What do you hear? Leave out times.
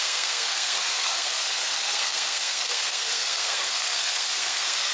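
Small waterfall pouring over rocks.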